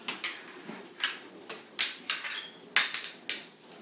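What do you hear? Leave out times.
Floor hockey sticks clacking and knocking on a tiled floor as play goes on: a run of sharp, irregular knocks, some close together, about a dozen in all.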